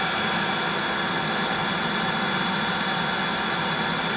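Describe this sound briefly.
Battery-powered Looftlighter X fire lighter blowing hot air into charcoal at full power: a steady rushing blow with a constant motor whine.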